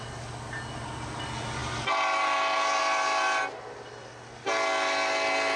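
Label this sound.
train horn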